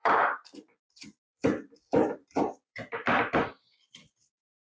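A cleaver chopping garlic cloves on a wooden cutting board: about nine separate knocks of the blade on the board, roughly two a second and uneven in strength, stopping about four seconds in.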